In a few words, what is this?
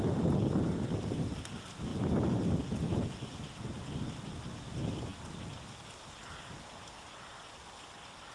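river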